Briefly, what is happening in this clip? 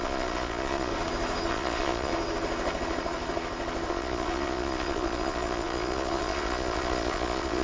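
Bell 206-type two-bladed helicopter hovering: a steady, loud drone of rotor and engine with a strong, unchanging tone running through it.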